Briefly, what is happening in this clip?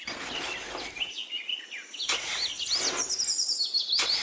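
Small songbirds chirping and singing throughout.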